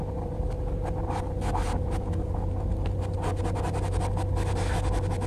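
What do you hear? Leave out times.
Graphite pencil scratching and rubbing across sketchbook paper in irregular spells of strokes, with small taps between them, over a steady low hum.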